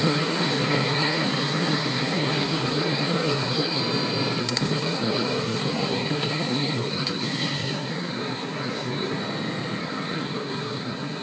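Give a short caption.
Webasto diesel water heater running lit on the bench: a steady combustion-blower and burner rumble with a whirring hiss.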